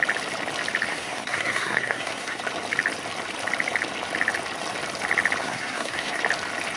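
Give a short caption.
Water running steadily through a small irrigation ditch between flooded rice paddies.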